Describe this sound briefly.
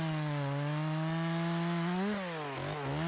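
Small gas two-stroke chainsaw idling.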